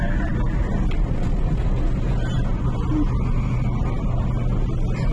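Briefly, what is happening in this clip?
Cabin running noise of an MTR Tung Chung Line K-Train (Hyundai Rotem electric multiple unit) travelling at speed: a steady, loud low rumble of the train with a faint low hum beneath it.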